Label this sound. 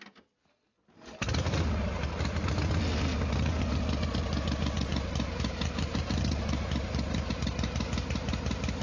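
engine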